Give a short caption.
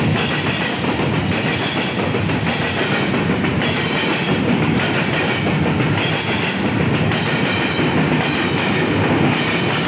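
Freight wagons of a coal train passing close by at about 60 km/h: a loud, steady rumble of steel wheels on rail with an evenly repeating clickety-clack over the rail joints.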